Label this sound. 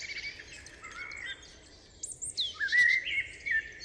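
bird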